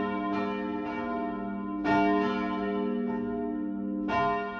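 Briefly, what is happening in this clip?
Church bells ringing, several bells struck one after another at uneven intervals, each strike ringing on under the next.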